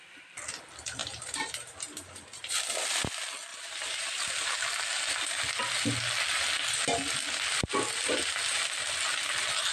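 A spatula clinks and scrapes in a pan of vegetables. About two and a half seconds in, a steady sizzle starts as chopped broad beans fry in oil in an aluminium kadai, with a couple of sharp spatula knocks against the pan.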